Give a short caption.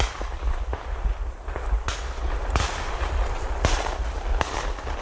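Someone walking through dry brush and grass.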